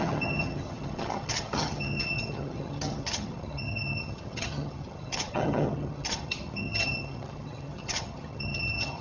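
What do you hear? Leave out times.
Camera shutters clicking in quick, irregular succession, with short high focus-confirmation beeps before some shots.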